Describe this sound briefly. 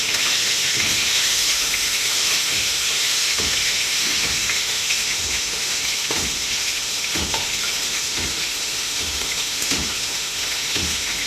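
Two whole fish frying in hot oil in a frying pan, a steady sizzle with frequent sharp crackles of spattering oil as hot oil is spooned over them.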